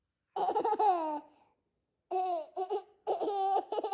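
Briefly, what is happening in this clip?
Small children laughing in short bursts, several times, with brief pauses between.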